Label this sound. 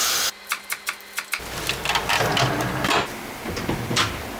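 tap water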